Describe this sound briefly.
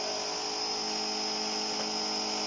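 Electric juicer motor running at high speed with a steady whine.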